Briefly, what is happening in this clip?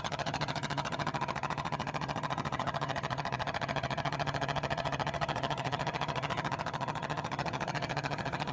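A boat's engine running steadily with a fast, even chugging.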